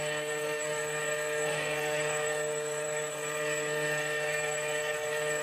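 Key cutting machine's spindle running steadily as its cutter mills an HU100 laser key blank: an even whir with several held tones over a constant hiss.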